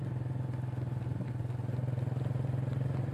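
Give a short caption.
Small motorcycle engine running steadily at cruising speed, a loud continuous hum that dips briefly a couple of times.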